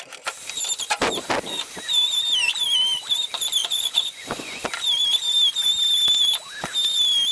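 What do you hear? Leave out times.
Dremel rotary tool grinding metal, its high whine dipping and recovering over and over as the bit bears on the metal, to open up misaligned body bolt holes.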